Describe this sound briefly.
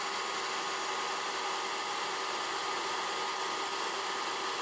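Pressure washer running steadily: its motor and pump hum with a few steady tones under the hiss of the water jet spraying the wooden, wire-mesh cages.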